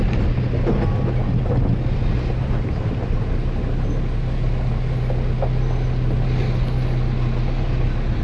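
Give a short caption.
Off-road 4x4 driving along a rough dirt track: a steady engine drone.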